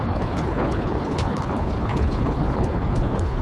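Wood fire crackling, with a few irregular sharp pops over a steady low rumble.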